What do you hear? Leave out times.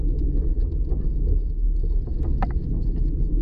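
Jeep driving slowly over a bumpy dirt road, heard from inside the cab: a steady low rumble of engine and tyres, with a few sharp rattles and clicks from the cab as it jolts.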